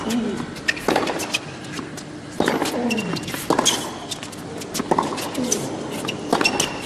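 Tennis rally on a hard court: racquets striking the ball six times, a sharp pock every second and a half or so, with shoes squeaking on the court surface between hits.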